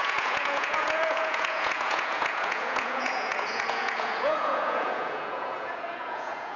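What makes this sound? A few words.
basketball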